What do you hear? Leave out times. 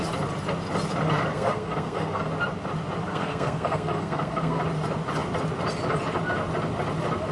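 Komatsu PC200 and PC228 crawler excavators travelling on their steel tracks: a steady diesel engine drone with the rattling clank of the track links.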